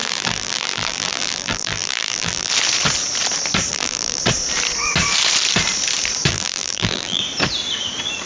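Wooden digging stick striking and scraping into loose soil in quick repeated strokes, about two a second.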